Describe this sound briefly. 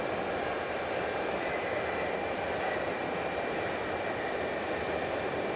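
Jet airliner engines giving a steady, even roar, with a faint high whine held above it.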